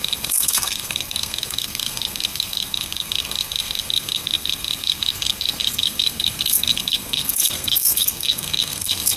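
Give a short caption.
Fishing reel being cranked steadily to retrieve a crankbait.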